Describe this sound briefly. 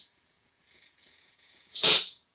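A T-square being handled and set down on a desk.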